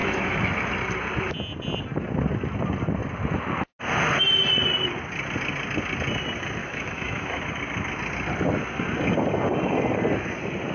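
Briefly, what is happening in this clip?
Heavy truck engine and road traffic noise, a steady dense rumble.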